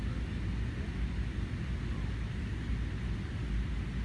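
Steady cabin noise inside a McDonnell Douglas MD-80 airliner in flight: an even low rumble of airflow and its aft-mounted Pratt & Whitney JT8D turbofan engines, heard from a seat near the front.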